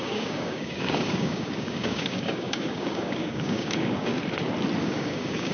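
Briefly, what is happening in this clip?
Ibis Ripmo AF full-suspension mountain bike riding fast down a dirt trail: steady tyre rumble with wind buffeting the chest-mounted camera's microphone, broken by scattered sharp clicks and knocks from the bike over bumps.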